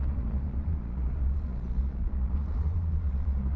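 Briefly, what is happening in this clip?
Engines of off-road SUVs running at low speed as they crawl along a dirt track, the engine note rising and falling, with a few light clicks and cracks.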